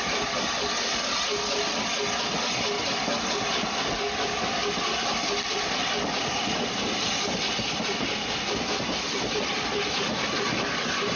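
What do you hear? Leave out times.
LNER A4 Pacific 60007 'Sir Nigel Gresley', a three-cylinder steam locomotive, pulling away with its train. Rapid exhaust beats and steam hiss are mixed with the clatter of the coaches' wheels over the rails as they pass.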